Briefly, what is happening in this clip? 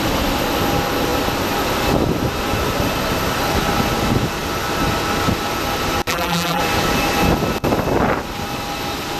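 Steady jet-turbine noise of aircraft on the apron: a continuous rush with a few thin, high steady whining tones over it.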